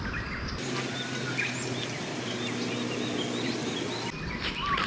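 Outdoor countryside ambience with small birds chirping repeatedly, over a low steady hum in the middle part.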